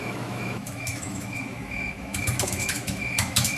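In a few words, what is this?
cricket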